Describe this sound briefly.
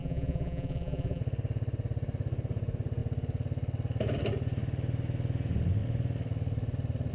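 Honda CB125S single-cylinder four-stroke engine running steadily at idle, just after starting.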